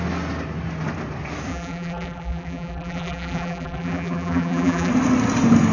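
Peterbilt 320 garbage truck with a McNeilus Meridian front-loader body pulling away, its engine running steadily at low speed. About three and a half seconds in, the engine note changes and starts to climb, growing louder as the truck accelerates into a turn.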